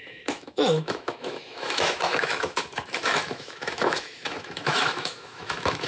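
Cardboard and plastic toy-doll packaging being worked open by hand: irregular clicks, snaps and rustles, with a short vocal sound from the person about a second in.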